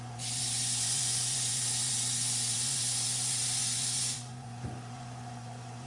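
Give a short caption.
A belt sander with an 80-grit belt runs with a steady motor hum.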